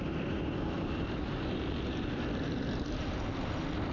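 Motorcycle riding at a steady cruising speed: a constant engine drone mixed with wind and road noise on the rider's camera microphone.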